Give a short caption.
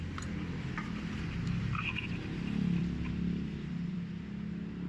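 Gas-shielded MIG welding arc from a Mailtank MIG 200A welder, crackling and hissing steadily.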